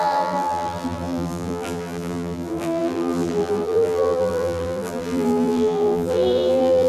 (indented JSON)
{
  "date": "2011-05-22 16:14:00",
  "description": "Dzerginsk, Nikolo-Ugreshsky Monastery, inside Nikolsky Cathedral",
  "latitude": "55.62",
  "longitude": "37.84",
  "altitude": "127",
  "timezone": "Europe/Moscow"
}